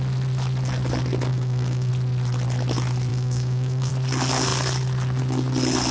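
Riding mower engine running at a steady speed as the mower drives over a thick layer of dry leaves, with bursts of hissing rushing as it takes in leaves, once about three and a half seconds in and again near the end.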